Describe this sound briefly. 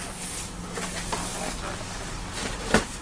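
Handling noise: light clicks, knocks and rustling as objects are picked up and moved about.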